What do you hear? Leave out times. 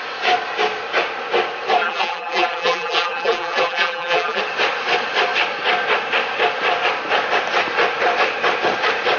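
Steam locomotive pulling away with a train.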